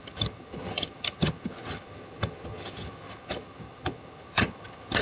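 Glossy slime being pressed and poked by fingers, giving a string of irregular sharp clicks and pops as air pockets in it burst, the loudest near the end.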